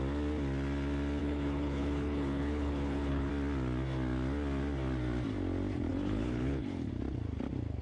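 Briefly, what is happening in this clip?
Sport ATV engine running hard under throttle on a steep shale hill, its pitch rising and falling with the throttle.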